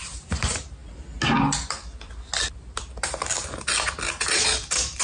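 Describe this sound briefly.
Scissors snipping through a small sealed paper packet to open it, in a run of many short cuts with the packet crinkling between them.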